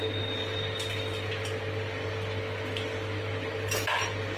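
Steady low hum and hiss of a lit gas burner heating a pan of water, with a single sharp knock about four seconds in.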